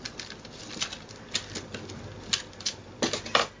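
A hand brayer rolled over a paper tag and then set down on the craft table: a scatter of light, irregular clicks and taps, with a cluster of them near the end.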